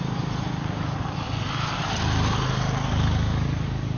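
A motor vehicle engine running steadily at low speed.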